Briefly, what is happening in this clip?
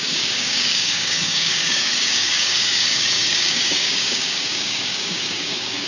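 HO-scale model double-deck trains running on the layout track: a steady rushing hiss of wheels and motors.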